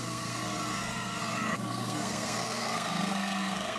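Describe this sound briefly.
Stainless-steel electric citrus juicer's motor running under load, with a steady hum and a rasping whir, as orange halves are pressed onto its spinning reamer.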